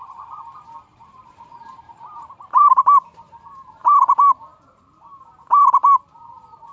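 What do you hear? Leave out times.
Local zebra dove (perkutut) cooing.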